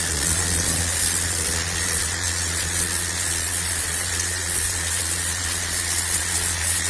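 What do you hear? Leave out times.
Heavy monsoon rain pouring steadily, an even hiss with a low rumble underneath.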